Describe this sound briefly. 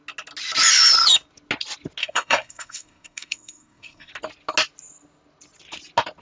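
Workbench assembly noises.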